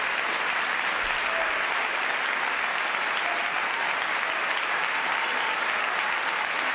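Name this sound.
audience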